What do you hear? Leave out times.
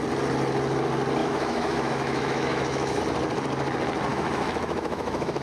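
Helicopter passing.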